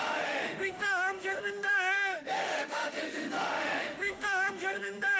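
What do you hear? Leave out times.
A crowd of men chanting a protest slogan in unison, the same short shouted phrase repeated over and over in a steady rhythm.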